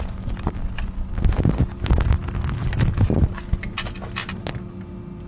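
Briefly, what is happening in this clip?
A baby's hands picking at and handling small pieces of finger food on a plate.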